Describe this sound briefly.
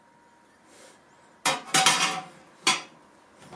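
Kitchen handling clatter: light clicks as a lid is lifted off a small pot inside a Toshiba Ishigama Dome microwave oven.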